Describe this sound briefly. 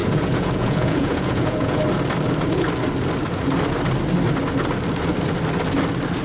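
Loaded autorack freight cars rolling past close by: a steady rumble of steel wheels on rail, heard from inside a vehicle with rain falling on it.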